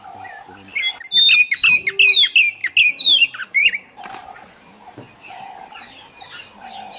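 Wild birds calling: a loud run of quick chirps and whistled notes sliding down and up in pitch from about a second in, lasting about three seconds, over a fainter lower call repeated every second or so.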